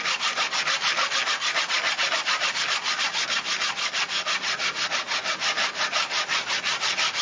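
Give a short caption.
Hand saw cutting through a wooden board in a steady run of quick rasping strokes.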